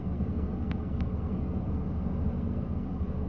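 Scania XT Super 560 truck's diesel engine idling steadily, a low even hum heard from inside the cab.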